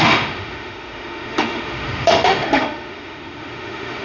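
Kitchen clatter of an aluminium cooking pot: a sharp knock as whole spices are tipped from a plate into its water, then, from about one and a half seconds in, four quick metal clinks as the aluminium lid is set on the pot.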